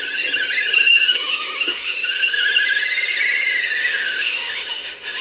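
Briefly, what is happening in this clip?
Electric motor and drivetrain of a scale RC truck whining as it drives, the pitch rising and falling with the throttle.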